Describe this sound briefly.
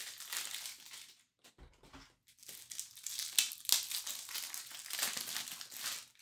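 Plastic wrapping crinkling and tearing as it is handled and pulled open. It comes in two spells of crackle.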